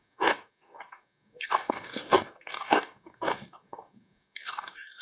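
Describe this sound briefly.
Block ice coated in matcha powder being bitten and chewed close to the microphone: irregular crisp crunches.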